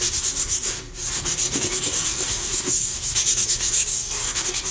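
Hand sanding a flat wooden panel with a sanding block: quick, even back-and-forth scratching strokes that stop shortly before the end.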